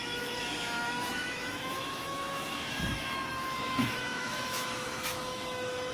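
A distant engine's steady drone, several faint tones wavering slightly in pitch, with a low thump about three seconds in.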